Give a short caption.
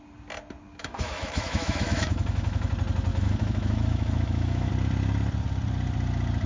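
Cold start of a 1969 BMW R60US's 600 cc air-cooled flat-twin engine after sitting overnight.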